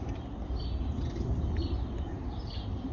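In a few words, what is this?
bird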